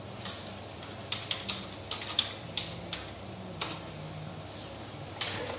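Irregular clicks of typing on a computer keyboard, over a steady low room hum.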